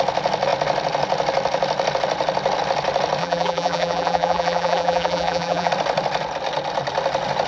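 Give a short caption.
Mercedes 340FB sewing machine running steadily at a fast, even rhythm as it sews a decorative design stitch.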